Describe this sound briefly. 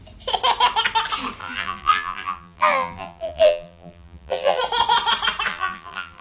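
Baby laughing in repeated bursts, in two spells with a short pause between them.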